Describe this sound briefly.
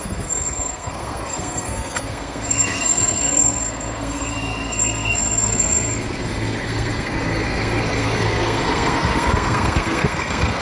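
Diesel engine of a double-decker bus running as the bus drives slowly past at close range.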